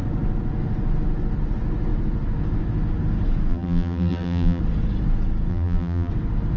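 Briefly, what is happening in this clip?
Hino Poncho small bus's four-cylinder diesel engine running under way, with road noise, heard from inside the cabin at the front.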